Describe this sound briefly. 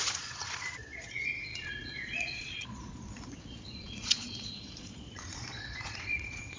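Short bird chirps in the background, mixed with irregular bursts of rustling and crinkling from close handling.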